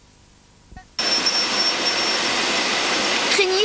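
About a second of near silence, then after a small click a steady rushing seaside noise cuts in suddenly, with a thin high-pitched whine running through it. A boy's voice begins near the end.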